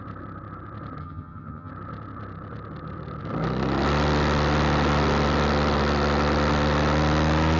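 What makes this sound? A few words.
scooter engine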